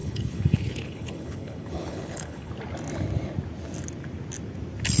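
Uneven low rumble of wind buffeting the microphone, with a few faint clicks. A short, loud hiss comes about five seconds in.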